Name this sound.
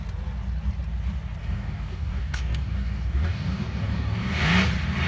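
car engine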